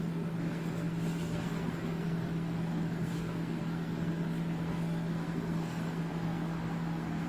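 A steady low machine hum, broken by a brief dead-silent dropout near the end.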